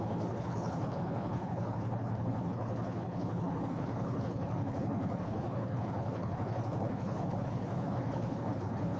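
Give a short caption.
EMD 645 V12 diesel engine of a Class M6 (EMD G22M) diesel-electric locomotive running steadily and loudly while hauling a train, heard up close beside the engine-compartment louvres.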